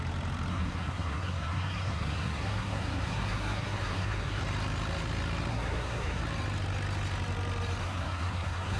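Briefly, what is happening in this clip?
Allis-Chalmers WD tractor's engine running hard under load while pulling the weight-transfer sled.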